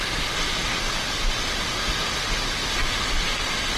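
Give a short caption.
Fast-flowing stream rushing over rocks close to the microphone: a steady, even rush of water.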